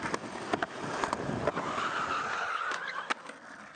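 Skateboard wheels rolling on a concrete path, clicking over the pavement joints, then a skidding slide that lasts about a second and a half and ends with a knock.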